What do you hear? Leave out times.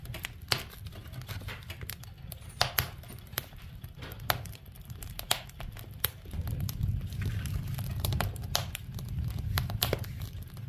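Wood fire crackling in a wood stove's open firebox, with many sharp snaps and pops.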